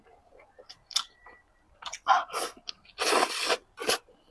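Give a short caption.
Close-miked eating sounds: a person chewing food, with irregular wet mouth clicks and several louder noisy bursts.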